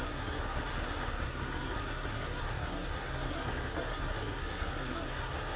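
Steady low engine rumble of a vehicle idling, with a faint steady whine above it.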